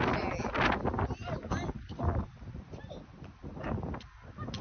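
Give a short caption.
Young children making wordless vocal sounds, short calls and squeals, with a steady low rumble of outdoor noise on the microphone.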